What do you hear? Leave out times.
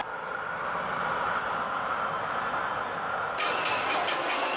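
Metro light rail train passing a grade crossing, a steady running noise.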